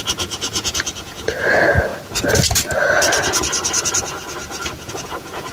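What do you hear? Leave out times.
Felt-tip marker scratching faintly on paper, in short runs of quick back-and-forth strokes as it colours in a small area.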